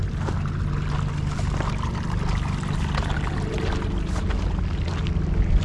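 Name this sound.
engine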